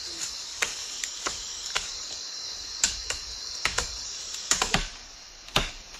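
Irregular sharp snaps and cracks of leafy twigs being broken off by hand, over a steady high drone of insects. About five seconds in the insect drone drops away and a heavier chopping stroke of a blade into wood follows.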